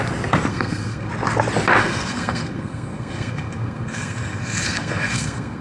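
A book being handled and its pages turned: a few light knocks in the first two seconds, the loudest about two seconds in, then a soft paper rustle around five seconds in.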